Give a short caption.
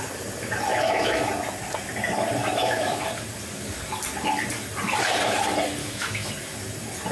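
Water pouring in a stream into a filling bathtub.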